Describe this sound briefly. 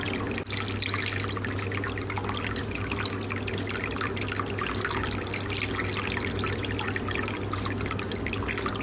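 Water trickling and splashing steadily from the PVC return pipe of a DIY aquarium filter into the tank, over the filter pump's steady low hum.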